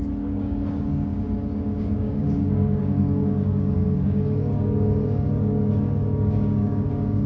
Leigthon, Valparaíso, Chile - distant ship horns
distant ship horns
Región de Valparaíso, Chile